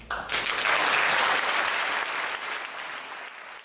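Concert-hall audience applause breaking out just after the orchestra's final chord dies away, then gradually fading out.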